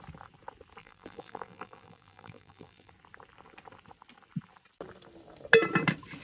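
Soup simmering in a pot over a wood fire, with light bubbling and small clicks of a spoon stirring it. Near the end a heavy cast-iron lid scrapes and is set down on the pot with a loud metallic clank that rings briefly.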